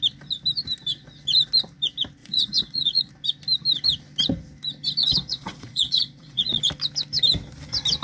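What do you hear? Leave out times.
A group of young chickens (feathered chicks) peeping continuously: rapid, high-pitched cheeps that overlap one another, over a faint steady low hum.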